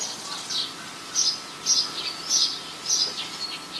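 Birds chirping quietly: short, high chirps every half second or so over a faint steady background.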